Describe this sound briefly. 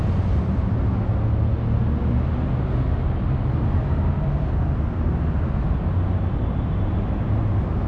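Continuous road traffic noise from cars, vans and buses, with a steady low engine hum and a few short higher-pitched tones now and then.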